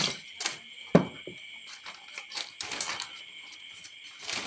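Thin plastic water bag being handled: several short crinkling rustles of the plastic, with one sharp click about a second in.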